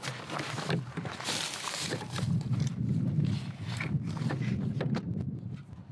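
Rummaging in a metal cooler box: plastic food bags rustling and items knocking inside, then the lid is shut with a couple of sharp knocks about five seconds in.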